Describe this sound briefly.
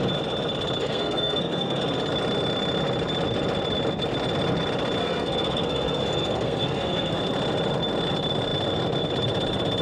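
Wooden roller coaster train being hauled up its chain lift hill: a steady mechanical rumble with a thin, high whine held throughout.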